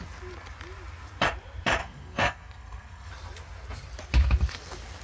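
Hard knocks during cinder-block wall work: three sharp knocks about half a second apart, then, about two seconds later, a heavier thud followed by a short rattle.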